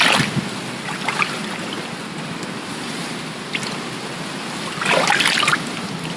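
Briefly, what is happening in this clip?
Water splashing and trickling in small, scattered bursts, about a dozen faint splashes and drips spread irregularly.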